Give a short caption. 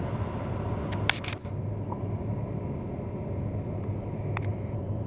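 Towboat's diesel engines droning steadily across the river, with a few faint knocks of handling now and then.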